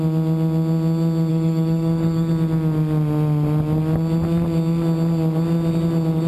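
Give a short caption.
Quadcopter's brushless motors and propellers whining, heard up close from the drone's own camera.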